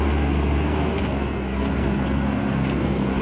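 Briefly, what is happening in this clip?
Mercedes-Benz Unimog's engine running steadily as the truck drives, heard from its rear bed.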